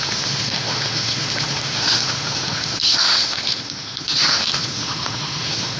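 Spatula stirring and sloshing through thin chicken curry steaming in a metal kadai, with scattered clicks and a sharp one about three seconds in.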